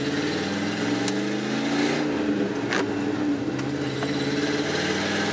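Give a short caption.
1994 Ford F-150's 5.0-litre V8, heard from inside the cab, accelerating away from a stop.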